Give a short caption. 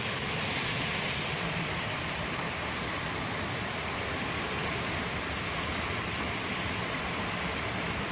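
Mountain stream rushing over boulders and a small cascade, a steady, even rush of water.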